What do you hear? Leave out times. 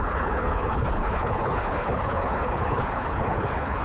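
TCDD HT65000 high-speed electric train passing at speed: a rush of wheel-on-rail and air noise that swells as it goes by, with rapid low thumps as the cars pass.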